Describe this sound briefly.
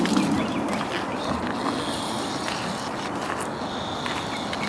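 Outdoor background noise.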